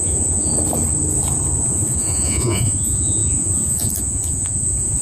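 A steady high-pitched insect drone under low rustling and handling noise, with a brief faint voice sound about two and a half seconds in.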